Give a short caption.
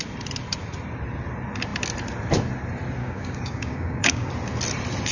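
Socket wrench on an extension working a car battery terminal nut: scattered metallic clicks and clinks.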